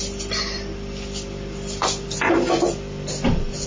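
Kitchen utensils and dishes clinking and knocking: a cluster of clinks about two seconds in, then a duller knock, over a faint steady hum.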